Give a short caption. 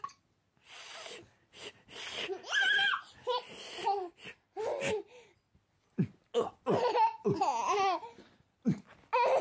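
A toddler girl laughing in repeated bursts of giggles and belly laughs.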